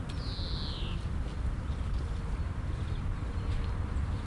mettmann, friedhof lindenheide
friedhof, nachmittags, vogelstimmen, leichter wind, gespräche von grabbesuchern, im hintergrund strassenverkehr
A graveyard in the early afternoon, birds, a mellow wind, conversation of passing bye, surviving dependants. In the distance the sound of traffic
project:resonanzen - neanderland - soundmap nrw
project: social ambiences/ listen to the people - in & outdoor nearfield recordings
16 June 2008